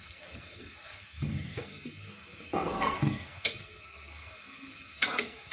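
Sliced onions sizzling in hot oil in an aluminium pot while a spatula stirs them, with several sharp knocks of the spatula against the pot in the second half.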